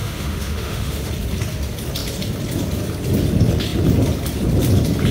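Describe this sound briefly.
Rain falling.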